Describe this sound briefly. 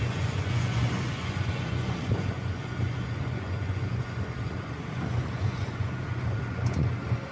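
Steady drone of a Scania multi-axle coach's engine with tyre and road noise, heard from the driver's cabin at highway speed.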